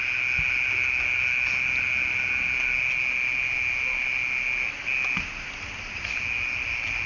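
A steady, high-pitched chirring of insects such as crickets at night. A single sharp knock comes a little before five and a half seconds in.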